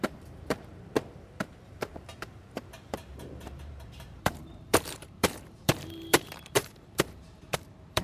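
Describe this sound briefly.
Ice being broken up by hand in a metal ice box.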